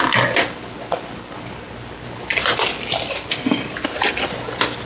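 Light clicks and rustles of hands handling small craft materials on a workbench: a short cluster at the start, a quiet stretch, then a couple of sharper clicks about two and a half seconds in and faint scattered ticks.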